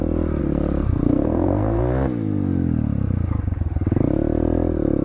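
Dirt bike engine being ridden, revs climbing for about three seconds, then dropping sharply as the throttle is shut off, then picking up and easing off again.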